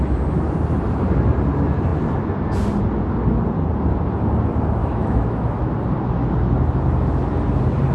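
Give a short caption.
Road traffic: a steady rumble of passing cars.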